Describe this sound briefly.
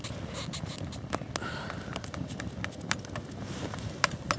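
Small twigs burning in a portable wood-burning camp stove, crackling faintly with irregular pops and ticks.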